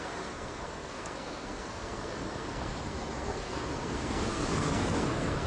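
Ocean surf washing and breaking against shoreline rocks, with wind on the microphone, swelling louder in the second half.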